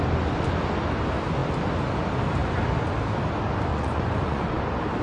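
Steady outdoor city background noise: a low, even rumble with no distinct events.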